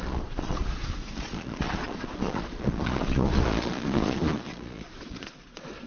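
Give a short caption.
Skis sliding and turning through snow, with wind rushing over the microphone.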